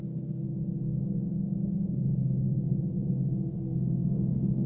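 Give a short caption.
Large gong played with soft mallets in a continuous roll. It builds into a sustained, deep wash that slowly swells louder and brighter.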